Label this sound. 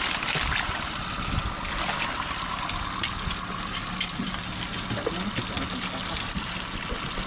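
motor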